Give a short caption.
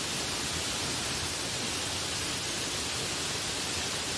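Heavy rain pouring onto trees and broad banana leaves, a steady dense hiss.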